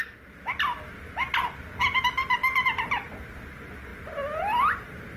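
Indian ringneck parakeet making short sweeping squawks, then a quick warbling chatter in the middle and a long rising whistle near the end.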